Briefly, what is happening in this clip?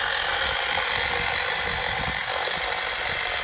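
Small Champion chainsaw cutting into a log.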